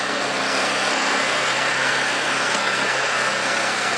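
Honda EU2200i inverter generator's single-cylinder four-stroke engine running steadily on propane through a conversion kit, with no load and its spark-plug access cover closed. It is starting to run rough again, which the owner takes for a propane mixture that is a little too rich.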